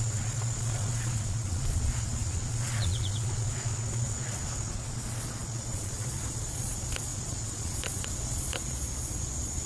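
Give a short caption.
Crickets trilling steadily, a constant high-pitched tone, over a low steady hum.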